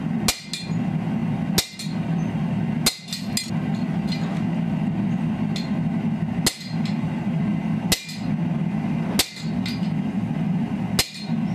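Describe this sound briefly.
Hammer blows on the top die of a guillotine tool on an anvil, driving it into a red-hot steel bar.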